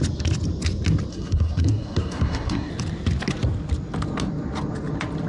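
Irregular sharp taps and knocks, several a second, over a low rumble: handling and movement noise on a wooden dock.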